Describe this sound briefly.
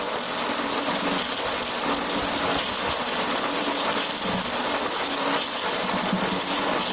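Electric log-rounding lathe running, its cutter head shaving a spinning log into a round pole: a steady mechanical clatter with frequent short knocks as the blades bite the wood.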